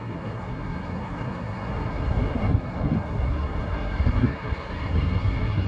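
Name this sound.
fire engine siren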